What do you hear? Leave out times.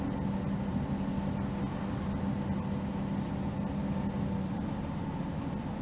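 Heard from inside a 1999 MAN NG312 articulated city bus: its six-cylinder diesel runs steadily at low revs.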